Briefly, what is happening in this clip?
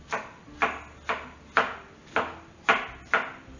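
Chef's knife chopping onion on a wooden cutting board.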